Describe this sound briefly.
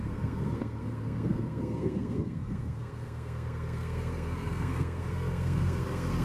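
Large touring motorcycle's engine running at low speed as it rides tight circles, the throttle held on through the bends.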